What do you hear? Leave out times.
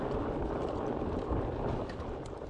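Wind buffeting the microphone over the rumble of knobby fat-bike tyres rolling on a dirt trail, a steady rush.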